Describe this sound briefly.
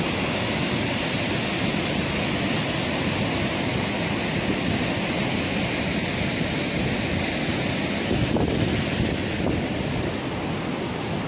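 Fast, muddy floodwater rushing loudly and steadily, churning and foaming as it surges past concrete pillars.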